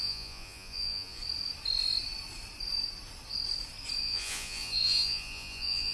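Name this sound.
cricket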